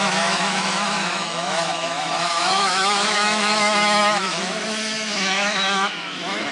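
Small two-stroke engines of children's mini motocross bikes revving up and down as they ride a muddy track, the pitch rising and falling over and over. The sound drops in level near the end.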